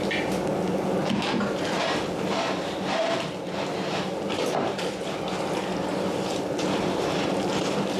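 Electric kitchen mixer's motor humming steadily as it kneads a batch of yeast dough, with irregular knocks of the dough against the bowl.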